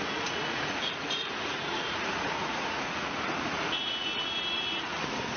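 Steady roar of road traffic, with a high-pitched vehicle horn sounding for about a second, about three and a half seconds in. Two short high beeps come earlier.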